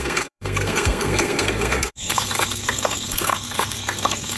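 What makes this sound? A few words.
mechanism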